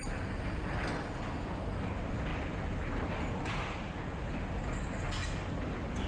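Loud pig slaughter-line machinery: a steady dense din of running equipment, with about five sharp metallic clanks and knocks scattered through it.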